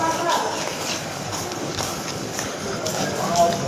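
Footsteps on a hard tiled floor at walking pace, about two to three steps a second, over a murmur of voices.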